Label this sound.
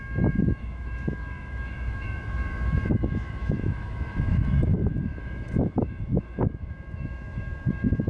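train horn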